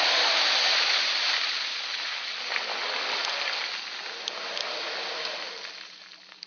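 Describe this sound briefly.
Land Rover Discovery ploughing through deep mud and water.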